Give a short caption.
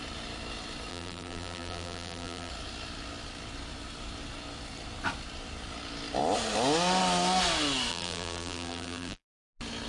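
Chainsaw running at a steady low level.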